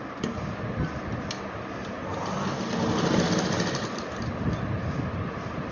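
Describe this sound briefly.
Brother sewing machine running, stitching a folded bias strip along a neckline.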